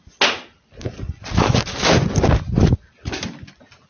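A sharp knock about half a second in, then about a second and a half of quick knocks and rustling handling noise, and a few fainter knocks near the end, in a small room.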